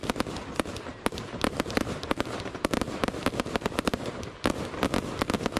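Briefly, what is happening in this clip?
Aerial fireworks bursting in a dense, rapid barrage of bangs and crackle.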